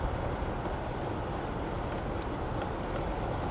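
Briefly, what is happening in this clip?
Steady rushing roar of water pouring through a dam's open spillway gates, with wind noise on the microphone.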